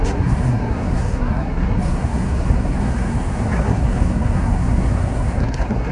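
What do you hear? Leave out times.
Aerosol spray paint cans hissing: a few short bursts.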